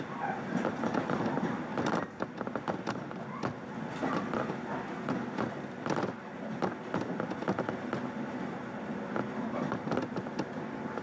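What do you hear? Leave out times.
115 series electric train running, heard from inside the carriage: a steady rumble of wheels on rail with frequent irregular clicks and clatter from the running gear and track.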